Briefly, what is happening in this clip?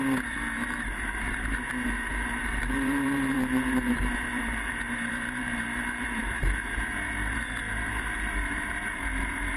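Dirt bike engine running under way.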